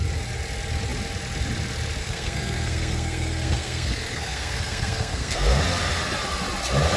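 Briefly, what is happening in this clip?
Volkswagen Jetta GLI's 2.0 TSI turbocharged four-cylinder running at idle, heard from under the open hood, a steady low hum.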